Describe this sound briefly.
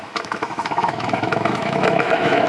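Scooter wheels rolling over rough asphalt with a clattering rattle, getting louder as it picks up speed.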